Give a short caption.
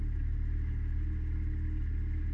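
Mariner outboard motor running steadily, pushing a small cabin cruiser along under way, with a low, even drone.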